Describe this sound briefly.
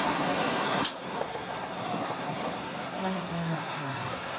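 Colchester metal lathe running.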